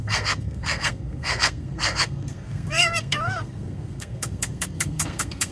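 Rose-ringed (Indian ringneck) parakeets calling: a series of short harsh squawks, then two short chirps that rise and fall about three seconds in. Near the end comes a quick run of sharp clicks.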